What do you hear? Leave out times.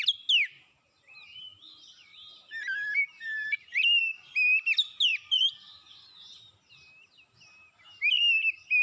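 Oriental magpie-robin singing.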